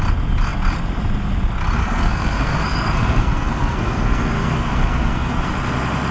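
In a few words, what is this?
diesel engine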